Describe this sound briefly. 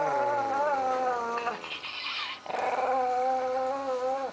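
Dog making a Wookiee-like call: several long, wavering, drawn-out vocalizations with short breaks between them.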